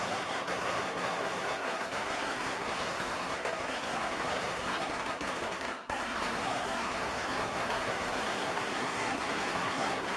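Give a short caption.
A long string of Chinese firecrackers going off in a continuous, rapid, loud crackle.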